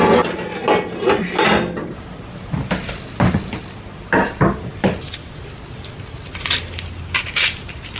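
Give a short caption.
A refrigerator's bottom freezer drawer being pulled open and items inside it shuffled and knocked about: a busy run of irregular knocks, clatters and rustles that thins out to a few scattered clicks.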